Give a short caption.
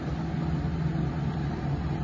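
Steady low outdoor background hum, engine-like, as from distant motor traffic.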